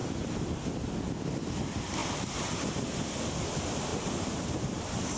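Wind buffeting the microphone over the steady wash of surf on a beach. A brighter hiss swells about one and a half seconds in and eases off near the end.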